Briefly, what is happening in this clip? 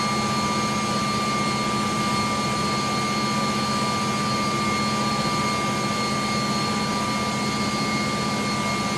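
UH-60A Black Hawk helicopter running, heard from its cabin beneath the main rotor: the twin turbine engines' steady whine over the rotor's drone.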